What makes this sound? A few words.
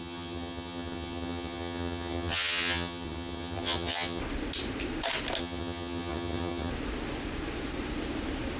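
rifle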